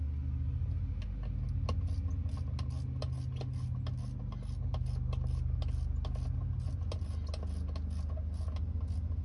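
An engine idling steadily with a low drone, overlaid by many short, irregular clicks of a hand ratchet turning a bolt on the PTO control box.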